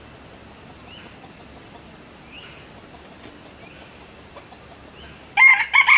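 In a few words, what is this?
rooster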